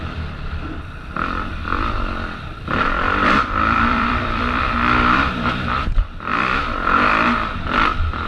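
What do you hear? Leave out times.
Enduro motorcycle engine revving up and falling back again and again as the rider works the throttle along a rough dirt trail, with frequent knocks and clatter from the bike over bumps and roots.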